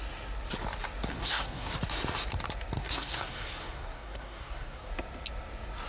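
Rustling with a quick run of clicks and crackles from about a half to three and a half seconds in, over a low steady hum; a few faint ticks follow.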